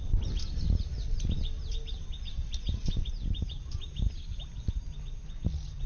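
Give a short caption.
Outdoor sound by a pond: wind rumbling on the microphone, with scattered soft knocks and rustles as fish are picked out of a cast net by hand.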